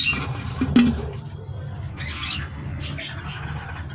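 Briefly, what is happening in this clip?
Budgerigars in a breeding colony squawking and chattering in short, scattered high calls, over a steady low hum.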